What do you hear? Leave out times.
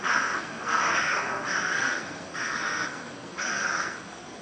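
Crow cawing.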